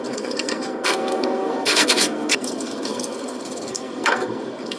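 A few sharp metallic clicks and taps from a hand handling the steel table bracket of a drum sander: one about a second in, a quick cluster around two seconds, and one more near the end. A steady low hum runs underneath.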